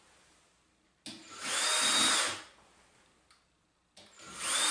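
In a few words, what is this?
drill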